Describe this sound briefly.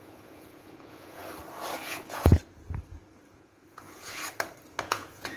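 A spoon churning thick, chilled milk cream (malai) by hand in a steel bowl, scraping and rubbing against the metal as the cream stiffens on its way to separating into butter.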